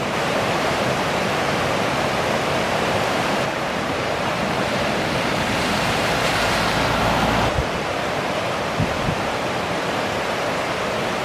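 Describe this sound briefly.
River in spate after days of heavy rain: fast brown floodwater rushing over rapids and under a bridge, a loud steady roar of water.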